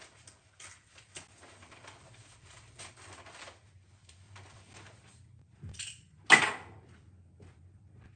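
Paper rustling and small clicks as sublimation paper is worked free of a roll in its cardboard dispenser box, followed about five and a half seconds in by a knock and then a single loud, sharp crack. A low steady hum runs underneath.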